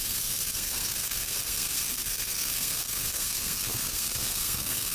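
Marbled catfish fillets frying in sunflower oil on high heat, a steady even sizzle, with the fillets just turned to cook the second side.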